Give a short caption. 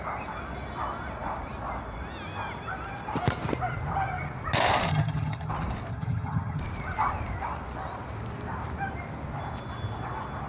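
A football kicked hard in free-kick practice.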